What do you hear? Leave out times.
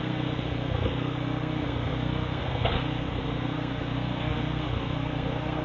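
Snowblower engine running steadily out of sight, its note wavering a little as it works.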